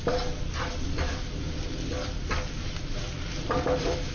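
Wooden spatula stirring and scraping a fried onion-tomato masala around a nonstick frying pan, with repeated scrapes over a steady sizzle of frying oil.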